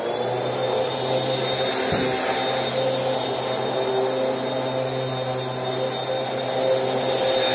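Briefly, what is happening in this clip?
Eureka AirSpeed AS1002a upright vacuum cleaner switching on.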